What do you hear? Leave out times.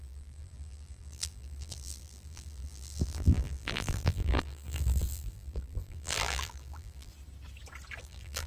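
A wet nylon mesh fishing net being handled: irregular rustling, dripping and splashing, in bursts, over a steady low rumble.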